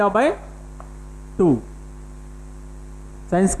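Steady electrical mains hum running under the recording, heard plainly in the pauses between a man's short spoken phrases at the start, once briefly in the middle and again near the end.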